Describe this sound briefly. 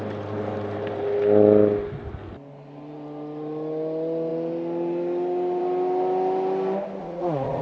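2002 Ford Focus rally car's engine at full throttle, pitch climbing through each gear and dropping back at every upshift, several times over as the car passes at stage speed.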